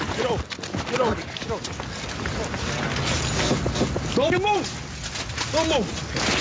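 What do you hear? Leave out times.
Footsteps hurrying on pavement with clothing and gear rustling, as officers close in on foot.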